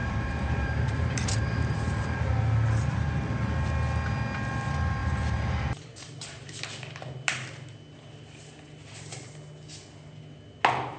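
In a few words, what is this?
trowel and soil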